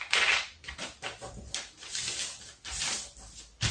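Brown pattern paper rustling and crinkling in a series of short bursts as it is folded over by hand and pressed flat along the crease.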